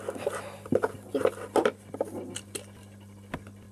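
Metal spoon stirring and scraping wet flour dough in a plastic bowl: irregular clicks and soft squishy scrapes, busiest in the first two seconds, then only a single click.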